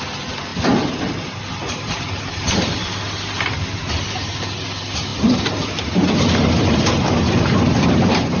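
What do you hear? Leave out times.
Automatic Ethernet cable production line crimping RJ45 connectors: a steady machine hum with sharp clicks and clacks at irregular intervals.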